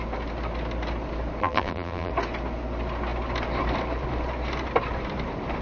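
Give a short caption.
An SUV driving slowly over a rutted, muddy dirt track, heard from inside the cabin: the engine's steady hum with many small knocks, clicks and rattles as the body and suspension take the bumps.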